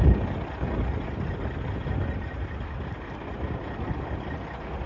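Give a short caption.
Peterbilt 389 glider's 6NZ CAT C15 diesel engine idling steadily, with an uneven low rumble rising and falling over it.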